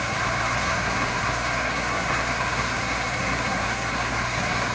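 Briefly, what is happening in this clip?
Massey Ferguson 240 tractor's three-cylinder diesel engine running steadily under load while it drives a grain thresher.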